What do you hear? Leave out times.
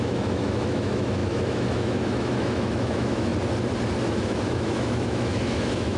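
An Antonov An-2's nine-cylinder radial engine drones steadily, heard from inside the cabin, with air rushing in through the side door as it is opened in flight.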